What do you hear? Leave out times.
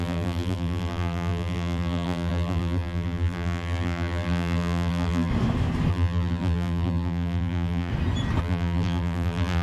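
Double-stack intermodal freight train's well cars rolling past close by: a steady rumble of steel wheels on rail with repeated clickety-clack as the wheel trucks pass over rail joints.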